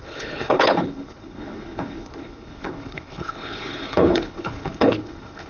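Hand tools clinking and clattering on a wooden workbench as they are set down and handled: a sharp cluster of knocks about half a second in, then two more single knocks later.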